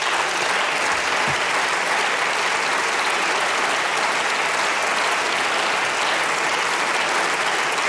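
Members of parliament applauding: a dense, steady round of clapping that starts abruptly as the speaker pauses.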